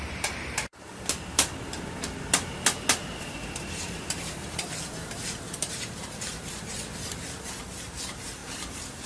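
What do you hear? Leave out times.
Metal spatula and tongs stirring and scraping chicken karahi in a metal karahi pan, with frequent irregular clinks of metal on metal over a steady sizzle of the bubbling gravy.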